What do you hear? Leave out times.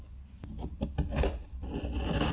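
Kitchen knife cutting through a baked red velvet cookie and onto a wooden cutting board.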